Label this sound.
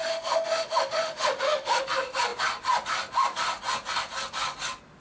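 hacksaw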